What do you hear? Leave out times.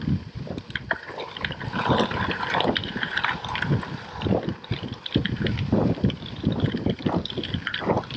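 Gravel bike's tyres rolling over a loose gravel path, with constant irregular crunching and rattling of the bike over the stones, mixed with wind buffeting the GoPro's microphone.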